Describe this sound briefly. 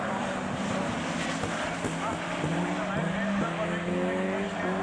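Several road-going saloon cars racing on a short oval, their engines revving up and dropping away over and over as the cars accelerate down the straights and lift for the corners, with the sound of more than one car overlapping.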